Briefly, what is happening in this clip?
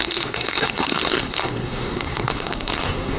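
Close handling noises.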